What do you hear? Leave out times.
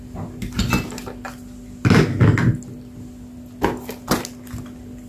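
Small metal items set down one by one on a table and stacked, with plastic bags rustling: a dozen or so irregular clacks and crinkles.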